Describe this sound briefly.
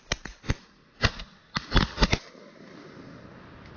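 A volley of shotgun shots from several hunters firing at passing ducks.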